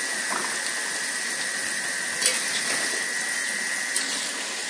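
Wheat-flour cookie dough deep-frying in hot oil in a wok: a steady sizzling hiss with a few small crackles.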